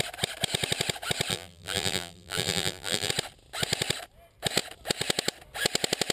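Airsoft Thompson submachine gun firing in repeated short bursts, a rapid, even rattle of shots broken by brief pauses, about eight bursts in all.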